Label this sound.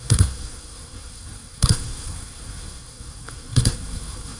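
computer mouse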